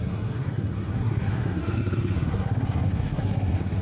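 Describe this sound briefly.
A small engine running steadily.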